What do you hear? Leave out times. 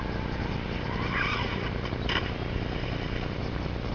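Several short waterfowl calls that bend in pitch, over a faint steady low hum.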